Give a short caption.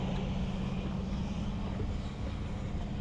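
Hangkai outboard motor running steadily at a constant low speed, its hum holding one even pitch, with wind and water noise around it.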